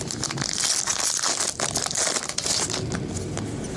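Foil wrapper of a football trading-card pack being torn open and crinkled by hand. It makes a dense crackling for about three seconds, then eases off near the end.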